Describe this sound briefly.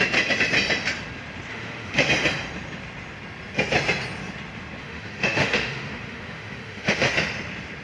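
Intermodal freight train rolling past, its car wheels clacking over the track in a steady rhythm.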